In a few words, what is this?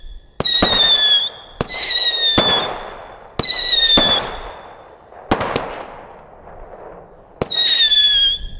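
fireworks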